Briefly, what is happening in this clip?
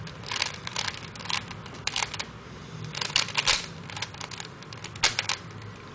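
A 3x3 Rubik's Cube being turned by hand: runs of rapid plastic clicks and clacks as the layers snap round.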